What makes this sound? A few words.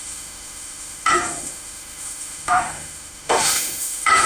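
spoon and pan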